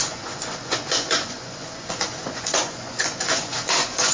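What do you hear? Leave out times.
Scattered, irregular clicks and knocks of a screwdriver and fingers on a laptop's plastic underside as the memory module and Wi-Fi card are removed.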